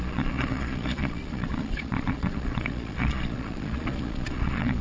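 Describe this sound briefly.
Kayak paddle dipping and splashing in the water with irregular small splashes and drips, over a steady low rumble of wind and water on the camera.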